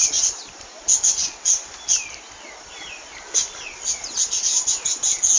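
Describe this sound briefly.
Small birds chirping.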